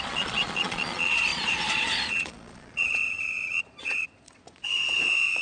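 Traffic policeman's whistle blown to flag down a scooter rider. It gives a quick run of short toots, then four longer blasts with short gaps, all on the same shrill pitch.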